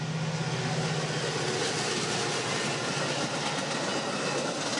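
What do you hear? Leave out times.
Metra commuter train approaching and passing at speed.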